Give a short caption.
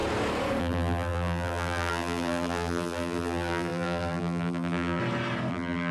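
Several hobby stock race cars' engines running hard on an oval track, their pitch rising and falling as the cars accelerate and pass by.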